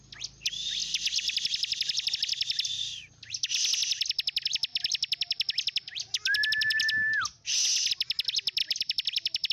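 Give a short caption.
Bar-winged prinia (ciblek) singing loudly and almost without pause.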